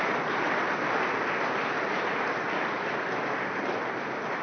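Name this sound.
applause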